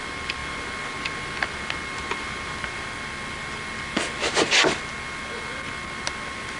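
Kittens playing on and around a small box: sparse light ticks and taps, then a quick run of four or five scratchy rustles about four seconds in, growing louder. A steady faint high whine sits underneath.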